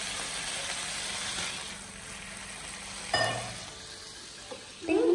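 Food sizzling in a hot frying pan, loud for about two seconds and then quieter. There is a single sharp knock about three seconds in, and a brief voice sound right at the end.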